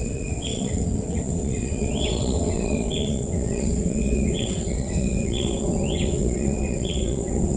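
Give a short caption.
Forest ambience: a steady high insect drone.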